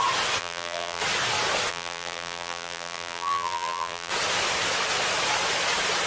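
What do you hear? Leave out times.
Zebra dove (perkutut) cooing.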